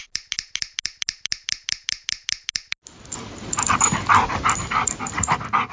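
A quick run of evenly spaced clicks, about seven a second, like keyboard typing, lasting about three seconds and stopping abruptly. Then a dog panting with high little whimpers.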